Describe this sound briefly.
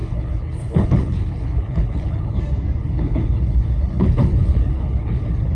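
Tram running on its rails with a steady low rumble.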